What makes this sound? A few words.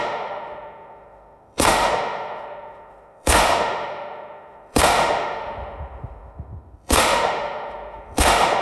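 pistol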